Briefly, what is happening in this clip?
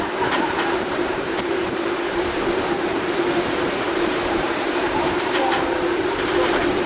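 Steady rush of wind and water at the bow of a large square-rigged sailing ship under way, over a constant low hum.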